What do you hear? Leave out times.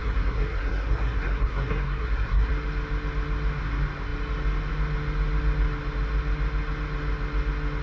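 Vehicle engine idling steadily.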